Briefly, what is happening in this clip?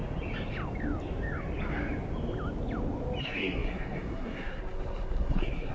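Outdoor ambience: birds chirping and calling in short notes and quick falling whistles, over a steady low background rumble.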